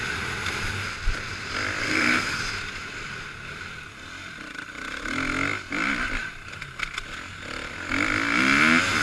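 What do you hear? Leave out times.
2014 KTM 250 EXC-F's single-cylinder four-stroke engine under way, revving up and easing off in repeated surges as the bike is ridden over a dirt track, with wind noise on the helmet-mounted camera.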